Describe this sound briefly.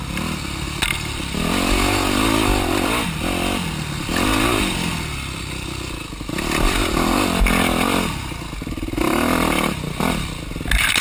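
Dirt bike engine revving up and easing off over and over while riding a rough trail, with sharp knocks and clatters from the bike over rocks and roots.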